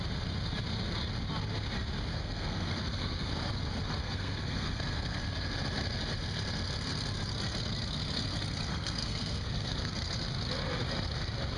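Off-road vehicle engine running steadily at low speed as a continuous low rumble, with faint voices in the background.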